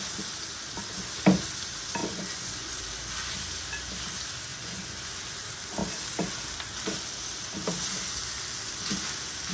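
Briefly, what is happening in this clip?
Boiled pork frying and sizzling in a pan of roasted spice masala while being stirred.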